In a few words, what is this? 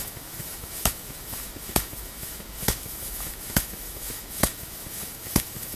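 shovel tap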